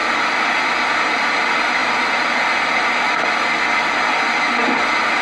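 Spirit box radio scanning through stations, giving a steady hiss of static, with a couple of brief faint snatches of sound about three and a half and five seconds in.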